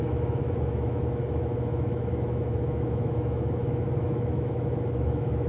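Steady low mechanical hum with a faint, steady higher tone above it.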